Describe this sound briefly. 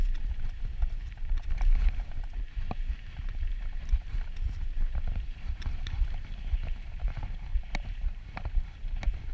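Mountain bike running fast downhill on a rough dirt track: wind buffets the camera microphone in a steady low rumble, over a hiss of tyres on the dirt and frequent sharp clicks and rattles from the bike over bumps.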